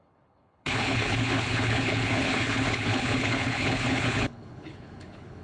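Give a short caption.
Military aircraft engine noise in abrupt segments.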